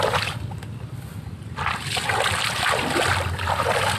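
Bare feet wading through shallow paddy water, sloshing and splashing in uneven steps, with a quieter pause from about half a second in to about two seconds in.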